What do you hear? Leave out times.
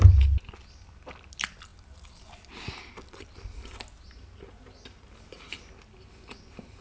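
A person eating close to the microphone: biting and chewing with many short wet mouth clicks and smacks.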